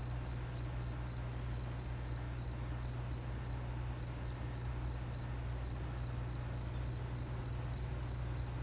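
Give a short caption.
A cricket chirping steadily.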